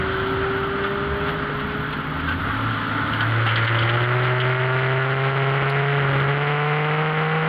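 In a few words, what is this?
car engine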